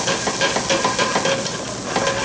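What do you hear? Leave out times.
Sliced green onions sizzling in hot oil and leftover togarashi spice in a sauté pan, tossed with metal tongs that click and scrape against the pan.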